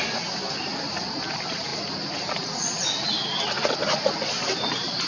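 Outdoor forest ambience: a steady high insect drone, with a short falling chirp about three seconds in and a few faint rustles and clicks.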